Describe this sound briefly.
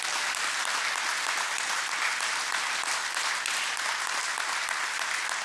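Conference audience applauding.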